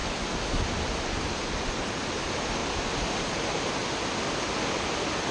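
Timberline Falls and the water cascading over the rocks below it, a steady rushing of falling and running water.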